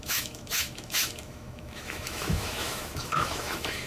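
Gold trigger spray bottle spritzing water mist: three quick, faint hissing sprays in the first second and a half, then a single small click near the end.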